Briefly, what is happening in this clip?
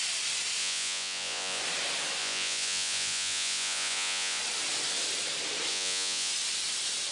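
Steam hissing steadily from the LNER A3 Pacific locomotive Flying Scotsman, with a few brief dips in loudness.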